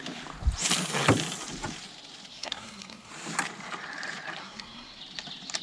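A fishing cast from a canoe: a brief swish about half a second in as the lure goes out, followed by faint scattered clicks and light knocks of the reel and gear.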